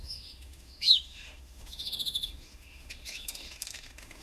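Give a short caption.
Eurasian siskins at seed feeders: wings whirring in brief flurries as they land and take off, and short high chirping calls.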